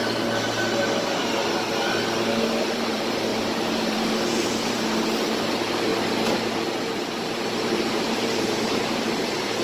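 New York City subway train slowing to a stop at a station platform and then standing: a steady hum from the car's equipment and air conditioning, with a higher whine that stops about one and a half seconds in as the train comes to rest.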